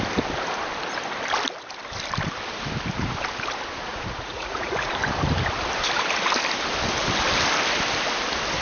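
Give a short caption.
Small sea waves lapping and washing onto a sandy shore, heard close to the water's surface, with wind gusting on the microphone and a few low thumps.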